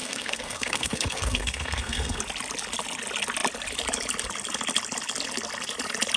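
A thin stream of water pouring and splashing steadily into a small pond, with a constant patter of small splashes and bubbling.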